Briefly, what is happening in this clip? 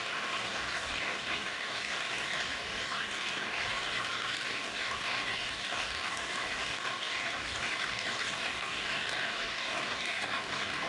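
Chicken wings deep-frying in hot oil in cast-iron Dutch ovens.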